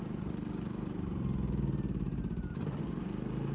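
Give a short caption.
Firman W3650iE inverter generator's gasoline engine starting at once and running on choke. Its speed rises and falls a few times.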